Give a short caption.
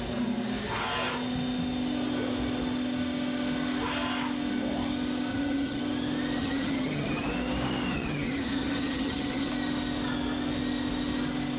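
Haas ST-10Y CNC lathe machining an aluminum part.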